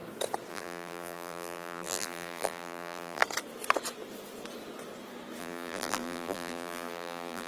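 Mason's trowel scraping and tapping on concrete paving blocks and wet mortar: a string of short, sharp clicks and scrapes at uneven intervals.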